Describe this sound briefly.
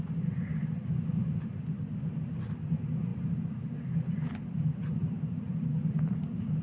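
Freight train of tank wagons rolling past: a steady low rumble, with a few faint clicks now and then.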